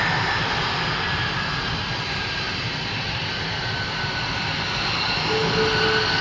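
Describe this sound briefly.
Twin Pratt & Whitney F119 turbofan engines of an F-22 Raptor running at low taxi power.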